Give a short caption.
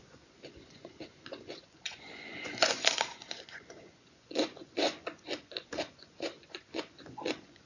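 A person biting and chewing raw mini sweet peppers: a run of crisp, wet crunches.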